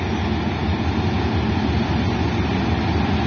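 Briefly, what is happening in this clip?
Diesel locomotive engine running.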